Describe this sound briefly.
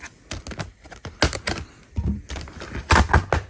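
Plastic multi-disc DVD case being handled: scattered light clicks and taps.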